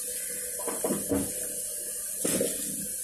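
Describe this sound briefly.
Tempering of mustard seeds, chana dal, cumin and curry leaves sizzling in hot oil in a kadai, with scattered sharp pops and crackles as the seeds splutter.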